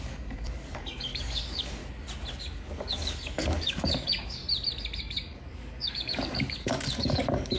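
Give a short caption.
Chickens clucking and peeping in runs of short, high calls, with occasional knocks and rustles of leafy vegetables being handled in a cardboard box.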